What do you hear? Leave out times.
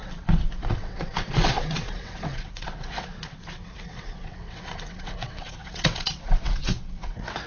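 Foil trading-card pack wrappers being torn open and crinkled by hand, in irregular bursts of tearing and rustling.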